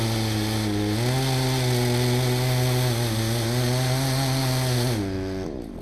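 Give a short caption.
Two-stroke chainsaw running at high revs while cutting into a tree trunk for felling.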